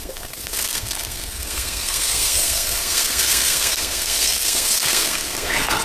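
Water sloshing and dripping in a wet carp sling holding a fish as it is lifted and carried to the river, with rustling of the wet fabric and a louder slosh about four and a half seconds in.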